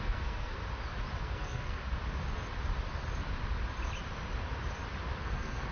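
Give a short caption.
Wind buffeting the microphone in a fluctuating low rumble over a steady outdoor hiss.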